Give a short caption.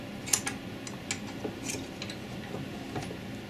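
Light metallic clicks and taps as a thin metal strip is set between the jaws of a bench vise and the vise handle is turned.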